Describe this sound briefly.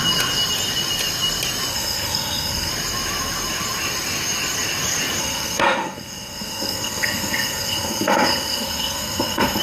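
Leatherman Surge corkscrew working a wine cork out of a glass bottle: sharp metal clicks and knocks of the tool against the bottle.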